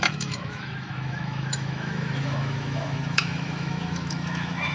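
A few sharp metal clicks as a ring wrench and screwdriver work the adjusting screw and locknut on an engine's valve rocker arm, over a steady low hum.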